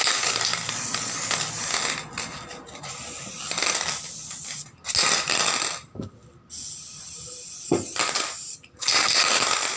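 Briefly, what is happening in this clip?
Aerosol spray-paint can spraying silver paint onto artificial leaves in long hissing bursts, with short pauses and a few sharp clicks between them.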